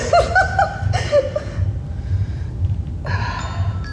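A woman's breathless laughter in short bursts for the first second and a half, then heavy breathing with a gasp about three seconds in, while she holds an ab crunch.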